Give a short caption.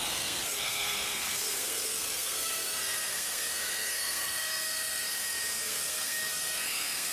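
Evolution Rage 2 carbide-tipped multipurpose chop saw cutting through square steel tubing.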